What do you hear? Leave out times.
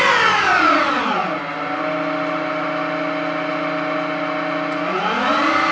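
Schaublin 125-CNC lathe spindle on its VFD-driven motor running up with a rising electric whine.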